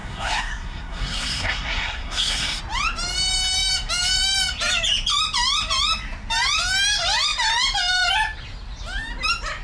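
Australian magpies calling continuously: a fast run of rising, warbling calls, easing off briefly near the end.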